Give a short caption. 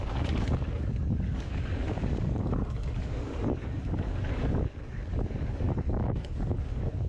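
Wind buffeting the microphone on a mountain bike riding a trail, with tyre rumble and frequent short knocks and rattles from the bike over rough ground.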